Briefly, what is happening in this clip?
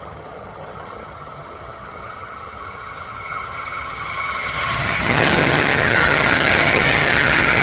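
Tokaido Shinkansen 923-type "Doctor Yellow" inspection train approaching and passing at speed.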